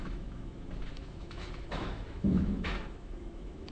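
Footsteps on a gritty floor in an empty hallway, and a dull thump of unknown origin about two and a half seconds in.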